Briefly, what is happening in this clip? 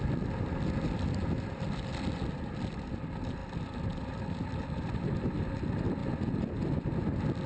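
Heavy wind buffeting on the microphone of a bicycle-mounted action camera on a fast road-bike descent, a loud steady rushing, with a couple of brief clicks.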